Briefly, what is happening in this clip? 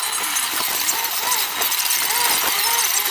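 Automatic car wash running: a loud, steady hiss of spraying water.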